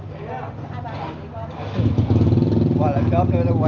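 A motorbike engine runs close by, coming in loudly about halfway through and holding steady, with voices talking over it.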